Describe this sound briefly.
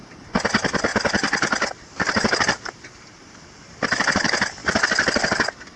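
Husqvarna chainsaw being pull-started: four hard pulls on the recoil starter, each a quick rattling run of compression strokes as the engine turns over. It does not catch.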